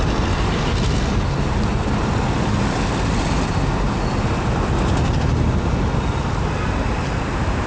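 Road traffic: cars passing close by on a city street, with a steady noise of engines and tyres.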